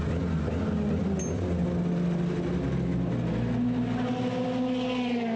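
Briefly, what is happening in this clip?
Race car engines running on the circuit, their pitch rising and falling as they pass.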